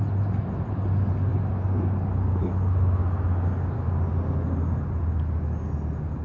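Steady low rumble of road traffic, swelling a little about three seconds in.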